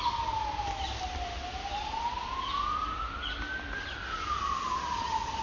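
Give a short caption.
A wailing siren.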